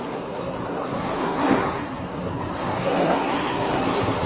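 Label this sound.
ocean waves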